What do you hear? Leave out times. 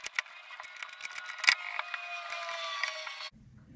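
Quick sharp clicks, taps and knocks of hard plastic as a PVC pipe frame is worked by hand.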